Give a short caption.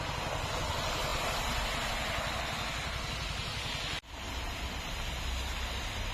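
Steady road traffic noise as cars and trucks drive through a flooded road, tyres running in water.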